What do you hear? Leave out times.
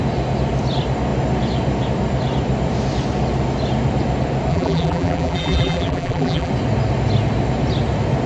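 Outdoor river-bank ambience: a steady low hum of distant traffic, with many short bird chirps scattered throughout.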